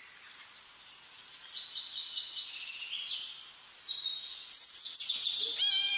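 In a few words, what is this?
cat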